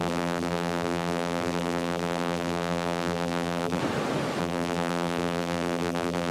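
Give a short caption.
Shallow river rushing steadily over rocks and small falls, an even, unbroken sound of running water.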